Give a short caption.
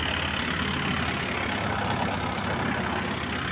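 Engine-driven multi-crop thresher running steadily while soybean plants are fed into it: a constant low engine hum under the rushing noise of threshing and the grain blower.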